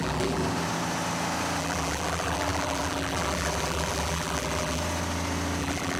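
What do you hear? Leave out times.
McNeilus front-loader garbage truck's diesel engine running steadily.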